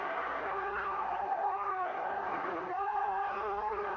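Wrestling arena crowd noise with long, steady held tones over it that change pitch every second or so, and a low hum underneath from the VHS recording.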